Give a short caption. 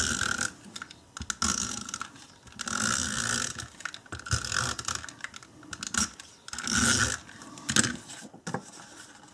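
Handheld tape runner drawn across cardstock in about six short strokes, each a rasping, ratchet-like whirr as the adhesive tape unrolls onto the card.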